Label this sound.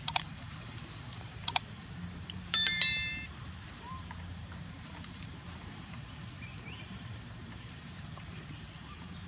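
insects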